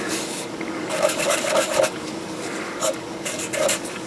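Felt-tip marker drawing on paper: a few short, faint scratchy strokes as a dot and a letter are written.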